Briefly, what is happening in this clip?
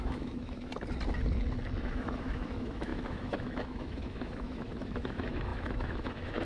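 Full-suspension enduro mountain bike (Santa Cruz Bronson) riding down a dry, rocky dirt trail: continuous tyre and frame noise over the ground with many small knocks and rattles, mixed with wind on the camera.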